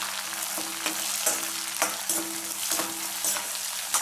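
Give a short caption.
Tempering sizzling in hot sesame oil in a stainless-steel kadai: green chillies, curry leaves, cashews, peanuts and dals frying. A metal slotted spoon stirs it.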